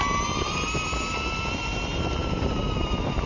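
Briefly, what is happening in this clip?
N5065 270kv brushless motor whining through its toothed belt drive as the electric scooter accelerates.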